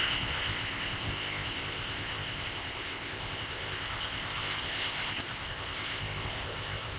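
Hurricane wind and driving rain, a steady roar, with the wind buffeting the microphone in a low, fluttering rumble.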